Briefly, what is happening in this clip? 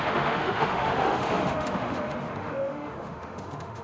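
Golf cart driving past over gravel.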